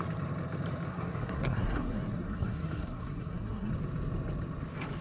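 Boat's outboard motor idling steadily, with one brief click about one and a half seconds in.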